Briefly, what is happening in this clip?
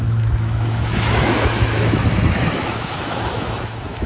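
Sea waves washing ashore in repeated swells.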